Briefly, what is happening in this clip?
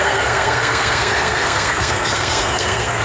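Electric motors and geared drivetrains of scale RC crawler trucks whining as they climb a dirt trail, the pitch wavering up and down with the throttle.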